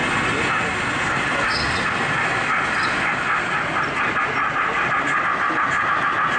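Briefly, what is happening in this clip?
Indistinct crowd chatter in a busy exhibition hall, mixed with the running noise of model trains on their track. The sound shifts abruptly a few times.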